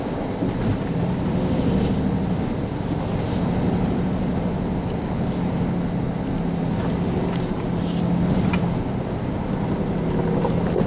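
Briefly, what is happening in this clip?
2023 Toyota Tundra TRD Pro heard from inside the cab while driving slowly on a dirt trail: the twin-turbo V6 drones steadily under the rumble of tyres on gravel.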